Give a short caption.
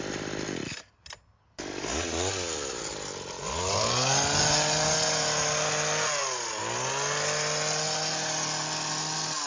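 Two-stroke engine of a 1990s USA-made hedge cutter, revved up and dropped back to idle over and over while its blades trim a bush, the pitch rising and falling with each burst.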